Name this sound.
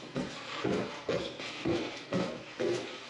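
footsteps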